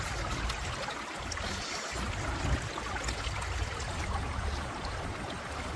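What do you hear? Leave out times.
Steady trickle of a shallow stream, with small sharp clicks and smacks of chewing close to the microphone.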